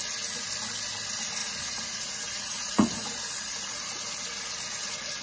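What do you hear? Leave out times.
Kitchen faucet running in a steady stream into a stainless steel sink.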